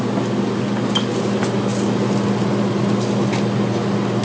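Steady low mechanical hum, with a few faint, short taps or clicks scattered through it.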